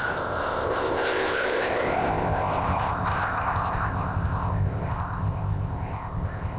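Jet aircraft making a low pass: its noise swells quickly, is loudest about one and a half seconds in and drops in pitch as it goes by, then trails off into a steady low rumble.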